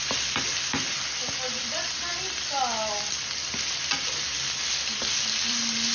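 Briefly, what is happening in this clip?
Chicken and sliced onions sizzling in soy sauce in a nonstick wok, stirred with a wooden spatula that knocks and scrapes against the pan again and again.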